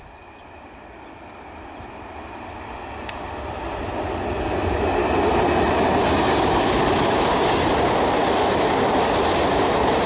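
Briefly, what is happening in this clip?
Electric regional passenger train crossing a concrete railway viaduct.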